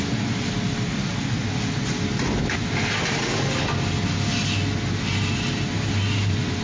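Long steel rod being dragged out of a pile of rods, clinking and scraping against the metal, with a sharp clatter about two and a half seconds in. A steady low mechanical hum runs underneath.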